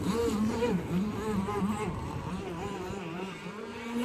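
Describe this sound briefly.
Racing powerboat engines running at speed, their pitch repeatedly rising and falling as the boats pass and turn.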